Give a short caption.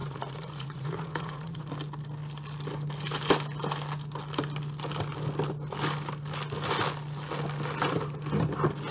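Heavily taped package being forced open.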